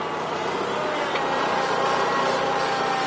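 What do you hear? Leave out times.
A New Holland L425 skid steer's four-cylinder Wisconsin engine running steadily while the machine works, with whining tones that rise and fall and a few sharp metal clanks.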